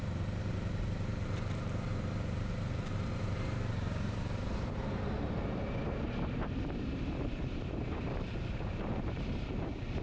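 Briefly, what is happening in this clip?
Kawasaki Ninja 650's parallel-twin engine running at low revs while filtering through slow traffic.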